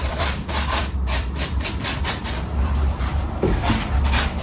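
Flat paintbrush scrubbing thinned acrylic paint onto a filler-coated polystyrene model wall, a run of faint short rubbing strokes, several a second, working the paint into the joints.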